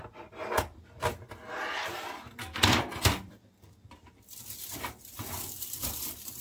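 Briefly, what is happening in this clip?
Dried zucchini shreds and a mesh dehydrator sheet rustling and crinkling as they are handled on a stainless-steel wire rack, with irregular clinks and rattles of metal and glass.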